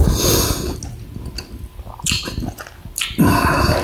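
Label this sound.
chewing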